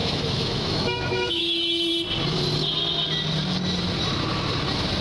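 Steady street traffic noise with vehicle horns sounding: several horn blasts of different pitch between about one and four seconds in.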